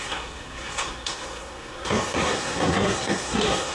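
A utensil stirring and scraping ground turkey as it browns in a stainless steel pot, with a light sizzle. It is quiet with faint clicks at first, then about half-way through comes a run of short scraping strokes.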